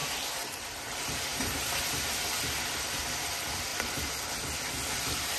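Chopped tomatoes, onions and green peppers sizzling as they fry in oil in a pot, stirred with a spatula, with a few light clicks of the spatula against the pot.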